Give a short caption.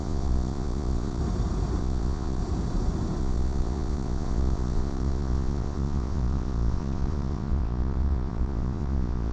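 Steady rumble of city traffic across the river.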